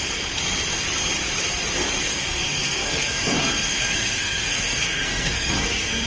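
Steady sound of running water in a koi pond, with no break.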